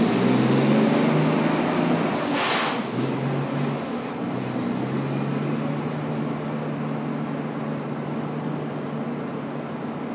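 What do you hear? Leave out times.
Dump truck's diesel engine pulling away and accelerating.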